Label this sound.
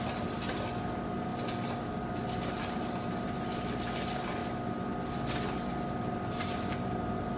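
pouring oats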